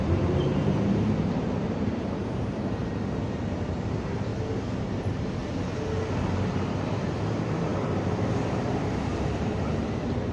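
Steady, loud city street noise, like passing traffic, with no break or distinct event.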